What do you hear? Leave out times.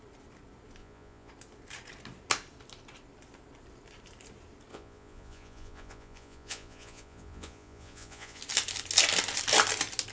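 Foil trading-card pack being torn open.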